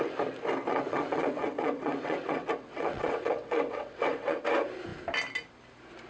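A Phillips screwdriver backing out the sheet-metal screws of an electric water heater's upper access panel: rapid scraping and clicking, with a short squeak about five seconds in.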